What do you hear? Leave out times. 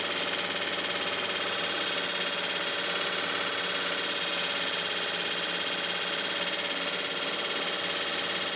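Steady mechanical running of a film projector, a constant whir made of many steady tones that does not change for the whole stretch.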